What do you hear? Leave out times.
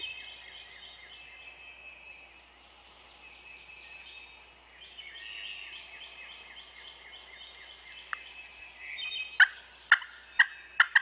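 Bird calls in the woods at dawn, with wild turkeys gobbling.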